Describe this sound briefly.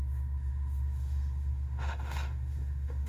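A steady low hum.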